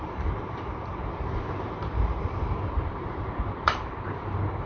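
Plastic parts of a toy Ferris wheel handled and fitted together, with faint clicks and one sharp plastic click about four seconds in as the wheel snaps onto its base. A steady low background hum runs underneath.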